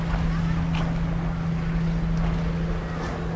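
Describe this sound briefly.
A steady low hum at one unchanging pitch, over a low rumble, with faint voices of people around.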